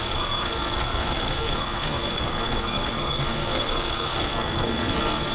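Steady low hiss of a vehicle cabin, with a thin, constant high-pitched whine and a few faint ticks.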